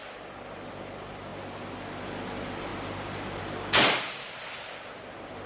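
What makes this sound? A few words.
rifle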